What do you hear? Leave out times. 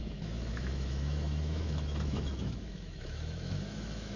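A lifted 4WD pickup's engine revving up and falling back again and again as it crawls over large river rocks.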